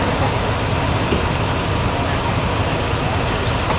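Fire engine idling at a standstill: a steady low engine hum under a wash of street noise.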